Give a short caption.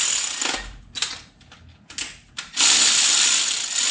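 Ratchet wrench running down the cylinder head bolts on a Datsun L16 engine, which had been left under-torqued.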